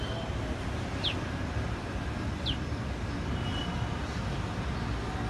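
A small bird chirping: three short, sharp notes that drop in pitch, spaced a second or more apart, with a thin held whistle twice between them, over a steady low background rumble.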